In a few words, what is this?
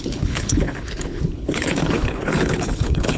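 chain stringer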